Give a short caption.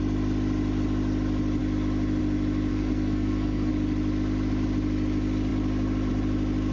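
A car's warning chime beeps a few times.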